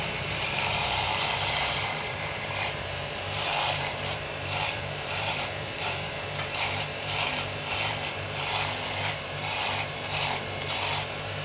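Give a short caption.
Electric hair clippers buzzing steadily while being run through short hair.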